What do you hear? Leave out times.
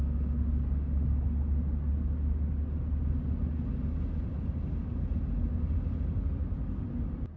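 Car driving, heard from inside the cabin.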